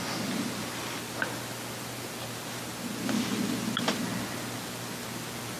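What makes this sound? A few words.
pen nib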